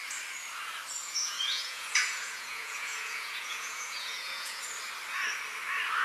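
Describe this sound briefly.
Forest ambience: many birds chirping and calling over a steady high background hiss.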